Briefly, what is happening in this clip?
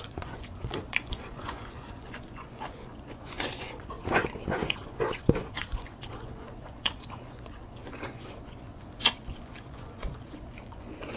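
Close-up eating sounds: people biting and chewing pieces of chicken adobo eaten by hand, with many short, sharp mouth smacks, clicks and crunches at irregular intervals.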